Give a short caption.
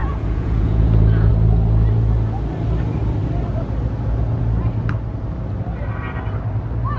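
Distant shouts and calls from players on a training pitch, short rising and falling cries, over a steady low hum.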